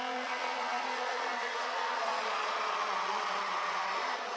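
Diesel pickup truck engine held at high revs under full load while pulling a weighted sled, a steady loud drone whose pitch sags a little about halfway through and drops away near the end as the pull slows.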